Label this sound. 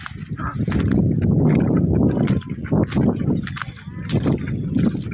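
footsteps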